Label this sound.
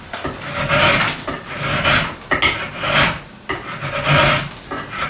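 spokeshave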